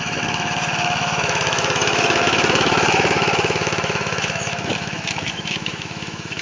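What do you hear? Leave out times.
Motor Sich MB-9E walk-behind tractor's engine running steadily under load as it drags a harrow.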